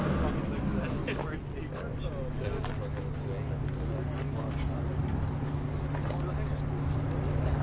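A car engine idling steadily under the chatter of a crowd of people talking.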